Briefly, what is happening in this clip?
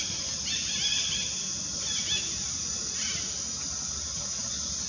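Steady high-pitched drone of an insect chorus.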